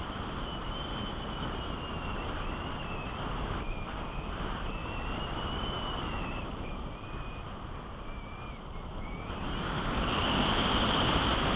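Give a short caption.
Airflow rushing past the onboard camera of the Musger MG12a in flight, with a thin wavering high whistle over the rush.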